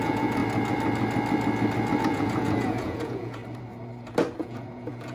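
Electric sewing machine stitching the edge of a cotton face mask, running at a steady speed, then slowing and stopping about two and a half seconds in as the sewist halts to pivot at a corner. A single sharp click follows about a second later, then a few small handling clicks.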